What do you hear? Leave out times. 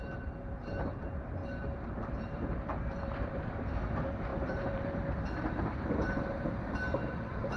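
DR class 52.80 steam locomotive 52 8141 rolling past on the track, its rumble growing louder as it nears.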